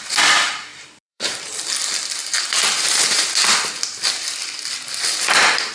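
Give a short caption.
Makita HR2451 rotary hammer drill, converted to run on an 18 V battery, running with its hammer action. It is switched on in several short bursts.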